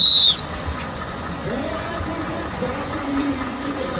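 A loud, high-pitched whistle blast lasting about half a second at the start, dipping slightly in pitch as it ends, followed by quieter background voices.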